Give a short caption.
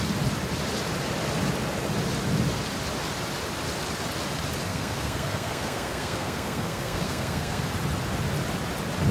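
Steady rain in a thunderstorm, with thunder.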